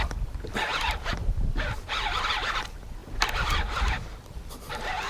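Shimano Tranx 500HG baitcasting reel being cranked, giving a buzzing whir of the gears as line is wound in, in several short spurts about a second long.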